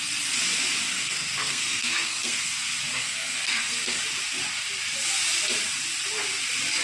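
Garlic, onion and tomato sizzling in oil in a steel wok as they are sautéed and stirred, with a few sharp clicks of the stirring utensil against the pan.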